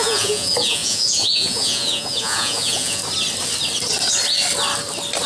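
Small birds chirping over and over in quick, high, falling notes, with a chicken clucking briefly near the start and a couple of sharp clicks.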